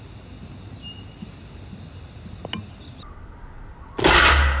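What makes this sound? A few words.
air rifle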